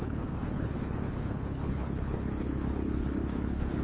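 Single-cylinder engine of a KTM Duke 690 with an Akrapovic exhaust, heard from the rider's seat while riding on a steady throttle, the note rising a little about halfway through. Wind noise runs under the engine.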